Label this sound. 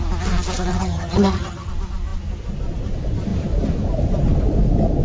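buzzing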